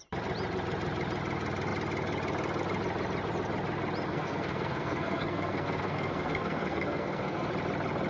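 Tractor engine running steadily. It drops out briefly and picks up again just under half a second in.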